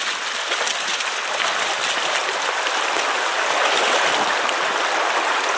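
Creek water rushing steadily over a shallow, rocky riffle.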